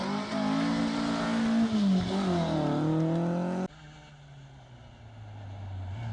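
Classic Alfa Romeo coupé rally car accelerating hard away from a turn, its engine revving up, dipping briefly and rising again. About three and a half seconds in, the sound cuts suddenly to a quieter Renault 5 Turbo rally car approaching, its engine growing louder as it nears.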